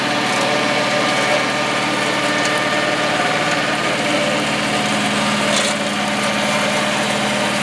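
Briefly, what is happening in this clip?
The 954 cc two-cylinder diesel of a mini crawler tractor running steadily under load while its Zanon TML 115 flail mower shreds weeds and brush, with scattered sharp clicks and knocks.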